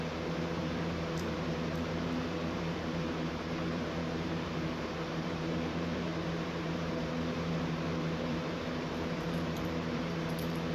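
Steady mechanical hum with a constant hiss, like a fan or appliance running, with a few faint clicks of small plastic Lego pieces being handled.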